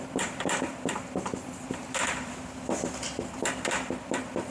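Marker writing on a whiteboard: quick, irregular taps and short scratchy strokes, several a second, with one longer stroke about two seconds in. A faint steady hum runs underneath.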